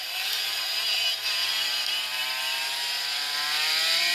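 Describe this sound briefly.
Kart engine running at racing speed as heard on board. The pitch climbs and falls again and again, each rise ending in a drop, as the kart accelerates through its gears and slows for the corners.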